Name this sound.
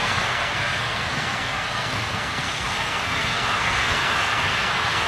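freight train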